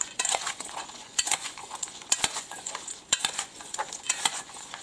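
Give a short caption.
Metal spoon stirring a wet mix of diced apples, sugar and cinnamon in a stainless-steel bowl: a moist squelching churn with irregular clinks and scrapes of the spoon against the bowl.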